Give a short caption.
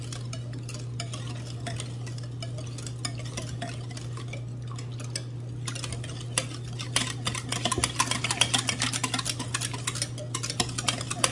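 Wire whisk beating a thin batter in a glass bowl, its wires clicking rapidly against the glass in two spells.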